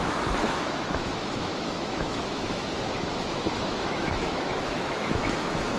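Steady rushing of a fast-flowing burn in spate, with a few faint clicks.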